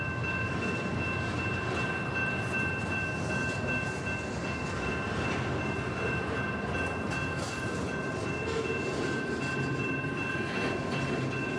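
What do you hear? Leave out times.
Double-stack intermodal container train rolling steadily past, its well cars' wheels clattering and rumbling over the rails.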